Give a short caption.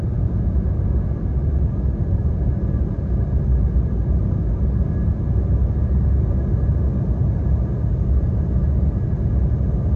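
Steady cabin noise inside an Embraer E175 airliner descending on approach: a low rumble of airflow and its GE CF34 turbofan engines, with a faint high engine whine above it.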